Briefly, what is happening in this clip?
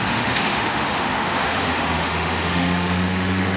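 Road traffic passing on a busy city street: a steady roar of tyres and engines.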